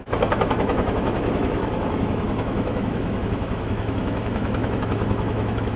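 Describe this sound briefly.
A steady low engine rumble with a fast flutter.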